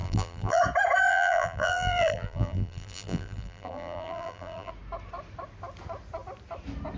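Aseel rooster crowing once, about half a second in: a loud call in two parts lasting about a second and a half. Hens follow with clucking, a lower call and then a run of short repeated notes.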